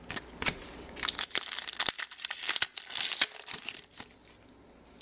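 Plastic wrapper of a trading-card pack crinkling and tearing as it is opened by hand. The crackling is densest in the middle and stops about four seconds in.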